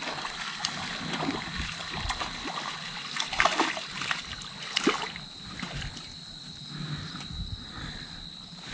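Hooked fish splashing and sloshing at the pond's surface as it is reeled in on light tackle, with a few sharper splashes around the middle.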